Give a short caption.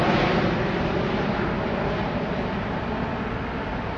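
Boeing 787 jet climbing out after takeoff and passing overhead: a steady jet rumble builds.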